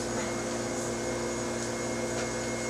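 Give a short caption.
Steady electrical hum made of several constant tones over a low room tone.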